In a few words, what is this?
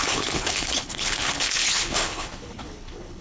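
card pack wrapper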